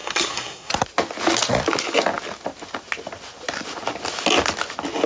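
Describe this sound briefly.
A toy's packaging box being pulled and torn apart by hand: irregular crinkling, tearing and sharp snaps.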